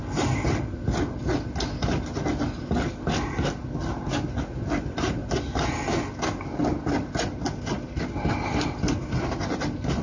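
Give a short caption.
A wooden spoon scraping and rubbing against a stainless steel mesh sieve as a thick sauce is pushed through it, in repeated irregular strokes.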